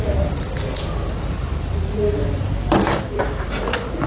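Handling sounds of a plastic ketchup sachet being squeezed onto a pizza, then a hand taking hold of the pizza in its cardboard box. There are a few sharp clicks and taps, the loudest cluster about three seconds in, over a steady low hum.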